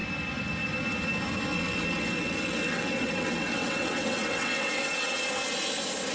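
Jet engines of an easyJet Airbus A320-family airliner rolling along the runway and passing at close range: a steady loud rush with a high fan whine that fades out near the end.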